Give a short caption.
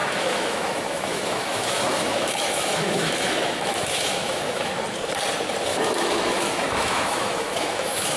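Tournament hall ambience.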